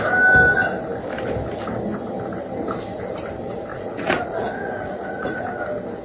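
A rooster crowing twice: a loud call near the start and a fainter one about four and a half seconds in.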